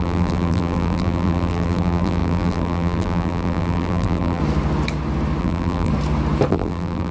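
A steady low hum runs throughout, with a few faint clicks and one sharper knock about six and a half seconds in.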